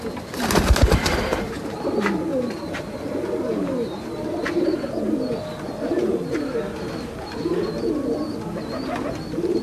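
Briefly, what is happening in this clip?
Several domestic pigeons cooing continuously in a loft.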